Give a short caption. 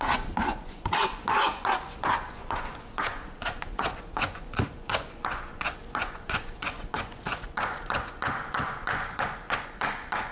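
Chef's knife mincing hot peppers on a plastic cutting board.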